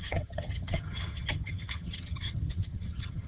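Small craft scissors making faint, irregular snips while fussy cutting closely around a stamped image on card.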